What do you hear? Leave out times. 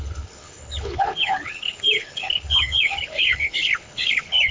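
Tailorbird nestlings begging.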